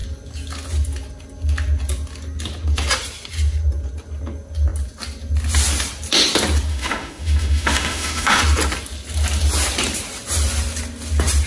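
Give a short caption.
Irregular clinks, knocks and rattles of rusty steel parts and wiring being handled and pulled on a stripped motorcycle frame.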